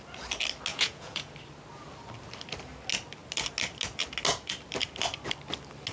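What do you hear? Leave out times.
Drumming on a homemade drum set of household objects.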